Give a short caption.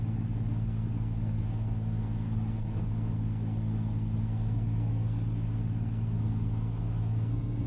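Diesel engine of a Marcopolo Senior Midi bus running steadily while the bus is under way, heard from inside the passenger cabin as a loud, even drone.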